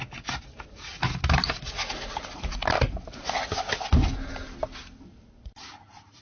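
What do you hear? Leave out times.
Plastic power-tool battery case and cell pack being handled and pressed together: an irregular run of clicks, knocks and scraping, with a few louder knocks.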